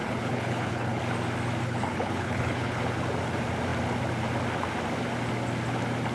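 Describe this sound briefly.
Steady rushing of flowing river water, with a steady low hum underneath.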